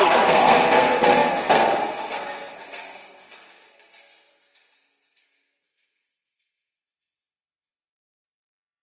Inspired by Malh007's 808 fx...though created in an entirely different manner
LMMS + TripleOscillator + Calf Reverb